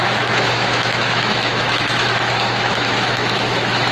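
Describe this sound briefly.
OO gauge model container train running past on the track close by: a steady rolling rush with many small clicks from the wheels on the rails.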